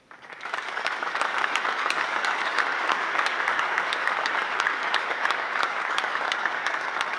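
Audience applauding, starting suddenly just after the start, with sharp individual claps close by standing out over the general clapping; it begins to die down near the end.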